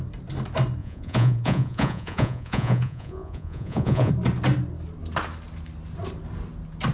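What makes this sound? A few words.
drill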